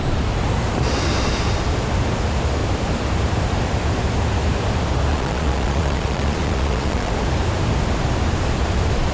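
Steady, low wind rumble buffeting the camera microphone. A single sharp click comes right at the start, and a brief hiss follows about a second in.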